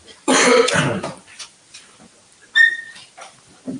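A single cough about half a second in, followed near the end by a short high squeak.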